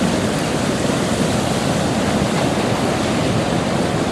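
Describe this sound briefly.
Sea surf breaking and turbulent water rushing at a rock-walled river mouth: a steady, even rushing noise with no separate events.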